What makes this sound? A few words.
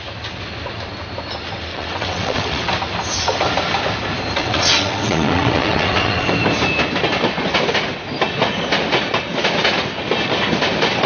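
passenger train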